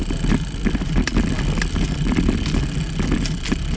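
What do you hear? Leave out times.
Bicycle riding noise: wind buffeting the microphone and tyre rumble over the road, with scattered clicks and rattles.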